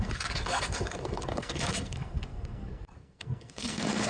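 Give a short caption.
A car tyre crushing a white plate.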